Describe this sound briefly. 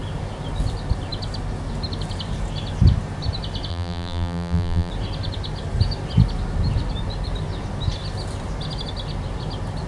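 Chicks peeping.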